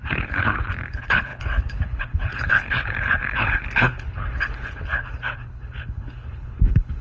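Small dog panting hard while play-biting at a person's hand, with a couple of sharp thumps near the end.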